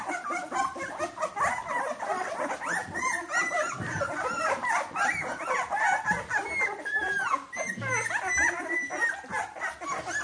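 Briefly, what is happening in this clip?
A litter of two-week-old Bernese Mountain Dog puppies whimpering and squeaking, many thin, wavering cries overlapping without a break.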